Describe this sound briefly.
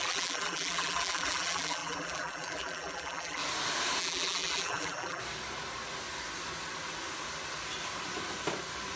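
Handheld hair dryer blowing hair, a steady rushing noise that swells louder and fades several times as the dryer is moved around the head.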